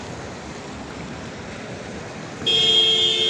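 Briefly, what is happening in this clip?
Steady street and traffic noise on wet roads.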